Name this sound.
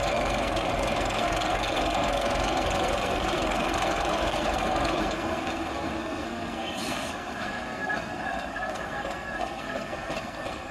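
diesel locomotive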